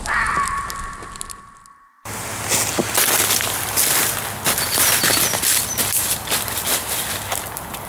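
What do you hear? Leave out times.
Dry dead wood cracking sharply several times as a long branch is bent and pulled, with steps and rustling in dry leaf litter. A small bird chirps briefly a few times in the background.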